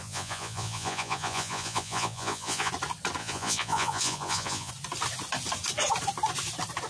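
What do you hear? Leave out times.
Flock of hens clucking softly while they feed, with many short clicks and taps scattered through.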